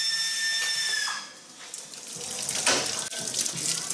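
Hot water and steam hissing and dripping inside an opened PMW cabinet parts washer. A steady high whistle at the start stops about one and a half seconds in.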